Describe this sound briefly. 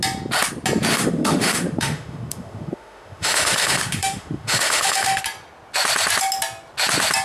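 Ares AM015 Honey Badger airsoft electric rifle (AEG) firing: a quick run of shots.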